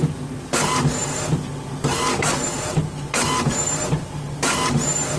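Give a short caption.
All-in-one inkjet printer making a copy with its scanner lid open.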